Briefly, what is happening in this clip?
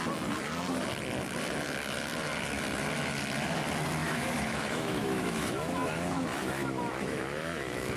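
Several motocross bikes racing, their engines revving up and down so the pitch rises and falls again and again, with more than one engine heard at once.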